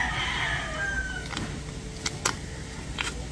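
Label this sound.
rooster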